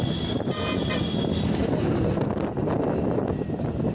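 Steady riding noise from a TVS NTorq 125 scooter on the move, its engine and wind rush mixed together, with a vehicle horn tooting briefly in the first second or so.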